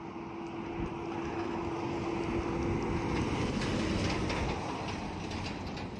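A box truck driving past on a highway: engine and tyre noise growing louder, peaking about halfway through as it passes close by, then easing off as it moves away. A steady hum runs under it until the truck is alongside.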